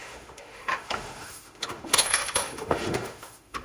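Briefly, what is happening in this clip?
Metal hand tools and parts clanking and clattering in an irregular run of sharp knocks, after a brief quiet start.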